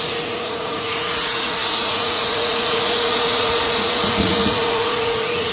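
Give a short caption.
Vacuum cleaner sucking loose pet hair and small debris off a tile floor through its hose.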